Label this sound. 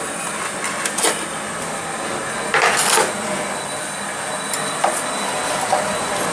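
stone grinder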